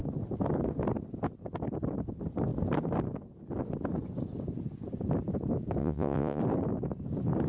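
Wind buffeting a phone microphone: a loud, gusting low rumble that keeps swelling and dipping, briefly easing a little after the middle.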